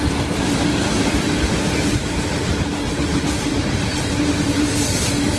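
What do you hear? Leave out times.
Freight train of open hopper cars rolling past close by, a loud, steady rumble and clatter of steel wheels on rail. A steady low tone runs through it.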